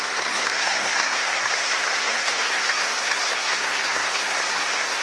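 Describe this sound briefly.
A large theatre audience clapping in steady, sustained applause for the bows.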